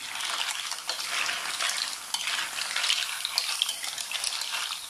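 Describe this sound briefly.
A metal spatula stirs and tosses small mussels in their shells around an aluminium wok as they fry: shells rattling and clattering and the spatula scraping, over sizzling.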